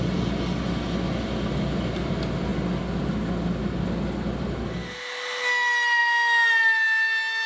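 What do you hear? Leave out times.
Bandsaw cutting a curve in a cherry board, with a rough, rasping cut noise.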